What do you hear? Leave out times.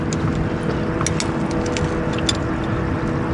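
A steady low hum under a low rumble, with a few scattered light clicks and taps.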